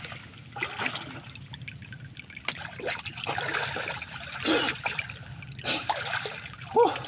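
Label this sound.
water splash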